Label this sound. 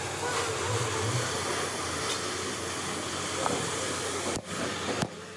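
knocking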